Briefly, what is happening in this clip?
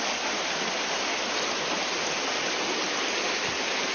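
Shallow rocky creek running and rippling over stones.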